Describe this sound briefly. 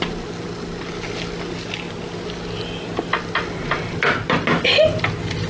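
Thick white cheese sauce poured from a plastic tub over a smoked turkey leg.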